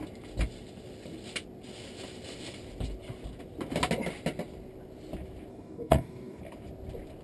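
Irregular knocks and clunks of gear being handled aboard a fibreglass fishing boat, the sharpest one near the end, over a faint steady hum.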